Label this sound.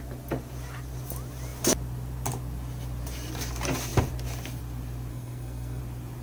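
laptop keyboard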